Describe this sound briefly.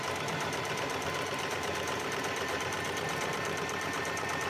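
Electric domestic sewing machine running steadily at speed, stitching a seam, with rapid even needle strokes over a steady motor whine.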